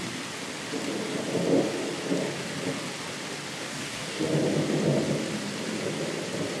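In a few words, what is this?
thunder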